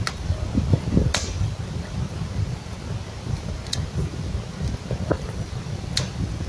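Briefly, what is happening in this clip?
Bonfire of dry brush and twigs crackling faintly: a handful of sharp, scattered pops.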